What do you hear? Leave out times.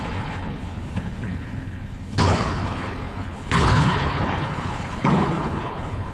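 Wallyball rally.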